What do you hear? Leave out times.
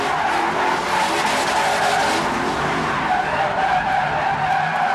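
Pontiac GTO V8 drift car heard from inside the cabin during a tandem drift: the engine revs up and down at high rpm while the tyres skid and squeal continuously.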